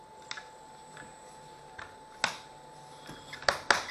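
Scale RC hydraulic CAT 330D L excavator driving off a semi-trailer, its tracks clacking and knocking on the trailer deck. The knocks are sparse at first, with a loud one about two and a half seconds in and three loud ones close together near the end as the machine tips over the trailer's edge, over a faint steady whine.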